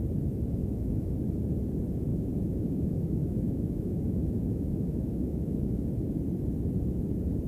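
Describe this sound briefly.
Steady, muffled white noise with its high end filtered away, leaving a deep, even rush that does not change.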